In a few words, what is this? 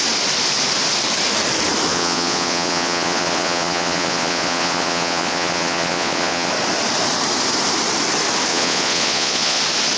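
weir water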